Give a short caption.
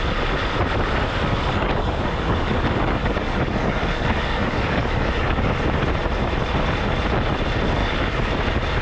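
Motorcycle riding at road speed, heard as a steady loud rush of wind buffeting the microphone over the running engine.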